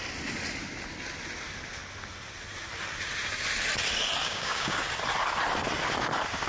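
Skis sliding and scraping over snow, quiet at first and growing louder from about halfway through, with a few sharp knocks.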